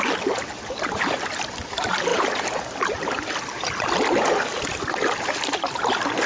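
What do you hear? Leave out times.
Kayak paddling on calm river water: the paddle blades dip and splash at an irregular pace, with water dripping off them.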